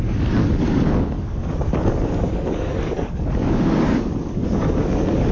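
Wind buffeting the action camera's microphone while a snowboard slides and carves over chopped-up snow, the scraping noise swelling and easing with each turn.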